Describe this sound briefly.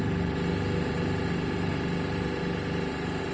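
Motorboat engine running steadily with the boat under way, a constant hum with several steady tones.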